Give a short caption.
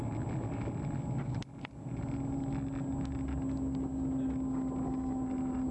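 Passenger train running at speed, heard from inside the carriage: a steady rumble of wheels on rails.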